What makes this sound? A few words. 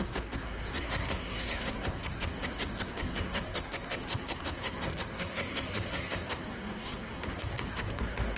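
felting needle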